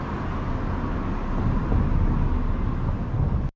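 Steady outdoor town ambience: a hiss and low rumble of distant road traffic, with no distinct events. It cuts off abruptly about three and a half seconds in.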